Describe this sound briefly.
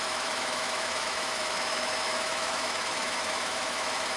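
Steady, unchanging hiss with a constant low hum and a thin whine, like a small motor running.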